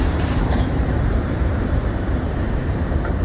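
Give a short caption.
Norfolk Southern freight's diesel locomotives (EMD SD40-2, GE Dash 9-44CW and EMD SD70ACe) passing at close range: a loud, steady engine rumble with wheels rolling on the rails and a faint steady whine.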